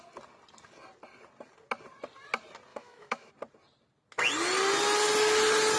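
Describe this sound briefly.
Electric hand mixer beating cake batter: a few light knocks.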